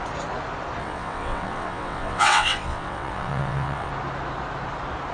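A brief metallic clatter of kitchen utensils, sharp clinks with a short ring, about two seconds in, after a single knock at the very start, over steady outdoor background noise.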